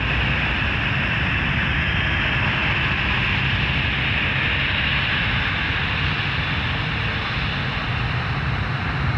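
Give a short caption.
Embraer E195 airliner's twin turbofan engines running at low thrust as it taxis onto the runway and lines up: a steady jet rumble with a turbine whine.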